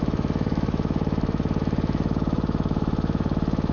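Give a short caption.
Small single-cylinder gas engine of a mini bike running steadily while it is ridden.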